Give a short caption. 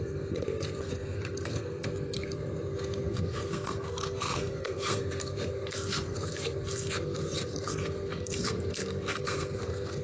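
Soft freezer frost crunching in irregular crisp bursts, with a steady low hum underneath.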